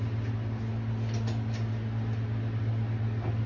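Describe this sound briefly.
A steady low mechanical hum.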